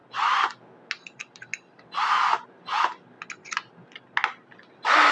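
A drill bit being fitted and tightened in the keyless chuck of a WORKPRO 20V cordless drill: a series of short ratcheting bursts, about a third of a second each, mixed with scattered sharp clicks.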